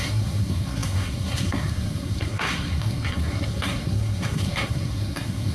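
Power-supply cables and their plastic connectors being handled and routed inside a steel computer case: scattered clicks and knocks, the sharpest about two and a half seconds in and again about three and a half seconds in, over a steady low hum.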